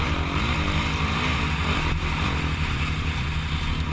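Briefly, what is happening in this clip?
Suzuki LTZ 400 quad's single-cylinder four-stroke engine running under load while riding, the revs rising and falling repeatedly through the throttle changes.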